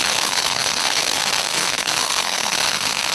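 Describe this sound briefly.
Fantasyland Fountain consumer ground fountain firework spraying.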